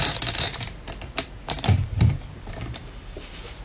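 Quick light clicks and taps, dense for about the first second and a half, then a few scattered taps with two soft low thumps around two seconds in.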